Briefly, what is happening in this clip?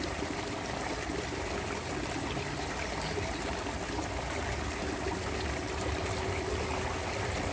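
Waterfall: water falling and flowing in a steady, unbroken wash of sound.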